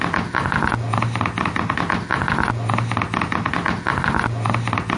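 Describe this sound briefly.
A short looped soundtrack of rapid clicking and pattering over a low hum.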